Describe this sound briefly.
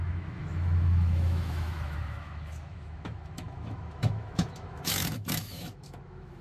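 A cordless power driver undoes the small bolts that hold a ride-on mower deck's spindle mounting plate.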